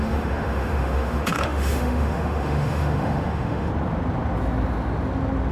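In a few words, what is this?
traffic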